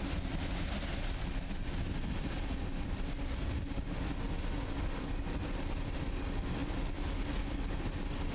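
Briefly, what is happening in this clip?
Empty ore cars of a freight train rolling steadily past close by: the continuous rumble of steel wheels on the rails.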